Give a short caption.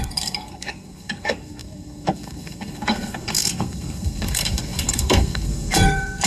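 Hammer blows on a ratchet handle, tightening a brake caliper bracket's bolts.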